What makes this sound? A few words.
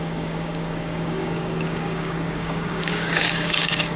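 handling noise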